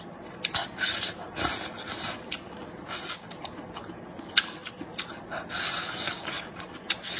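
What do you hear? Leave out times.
Close-up eating sounds: slurping wide glass noodles in spicy oil sauce and chewing them, a run of short airy slurps and wet mouth noises at irregular intervals.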